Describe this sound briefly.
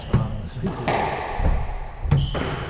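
Squash rally: several sharp knocks of the ball off racket and walls, ringing in the hard-walled court, with shoes squeaking on the wooden floor.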